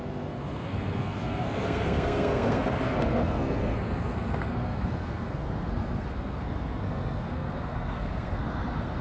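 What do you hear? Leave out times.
Road traffic and wind rumbling on the microphone.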